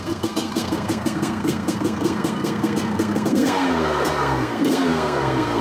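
Honda CR500 two-stroke single-cylinder dirt bike fitted with a Pro Circuit expansion-chamber pipe and 304 silencer, idling with a rapid crackling pop from the exhaust. Near the middle the throttle is blipped twice, about a second apart, and the revs fall back toward idle after each blip.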